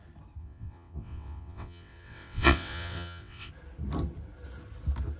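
Clicks, knocks and rubbing from hand work with a screwdriver on a shower-tray waste trap, as the trap's screws are being started. There is one sharp click about two and a half seconds in.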